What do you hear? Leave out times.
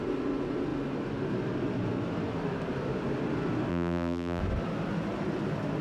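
Steady whir of a garage heater's fan.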